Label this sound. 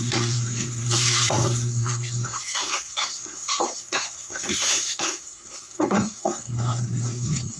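frying food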